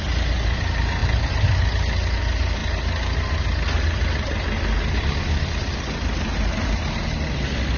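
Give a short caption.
Fiat Linea's engine idling with a steady low rumble after its emission test, with street traffic around.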